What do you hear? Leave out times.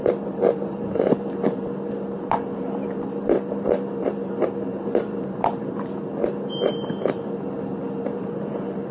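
Dry chalk being bitten and chewed close to the microphone.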